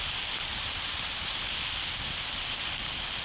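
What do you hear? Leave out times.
Chicken and vegetables sizzling steadily in a pan over a wood fire.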